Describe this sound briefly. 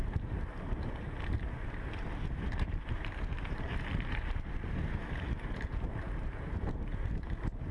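Wind buffeting a chest-mounted GoPro Hero 3's microphone while riding a bicycle.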